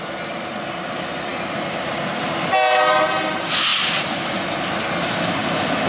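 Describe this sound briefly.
Freight train passing close by.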